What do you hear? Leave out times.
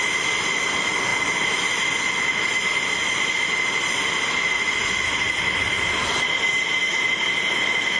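Pratt & Whitney F100 turbofan of a taxiing F-16 fighter: a steady high-pitched whine with one strong constant tone over a rushing jet noise.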